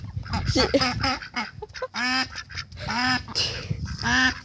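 Domestic duck quacking: three loud, nasal quacks about a second apart in the second half, with a few softer calls before them.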